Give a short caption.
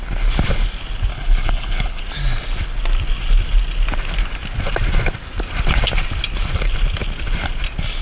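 Mountain bike rolling down a rocky, gravelly trail: tyres crunching over loose stones, with frequent irregular clicks and rattles from the bike and a steady low rumble underneath.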